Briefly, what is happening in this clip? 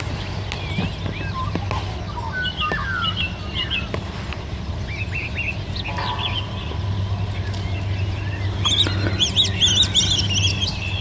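Small birds chirping and singing, many short high calls one after another.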